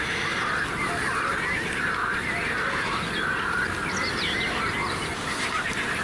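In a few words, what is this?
animal calls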